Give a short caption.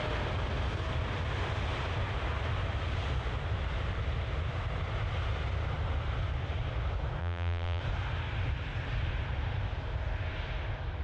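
Airliner engines running.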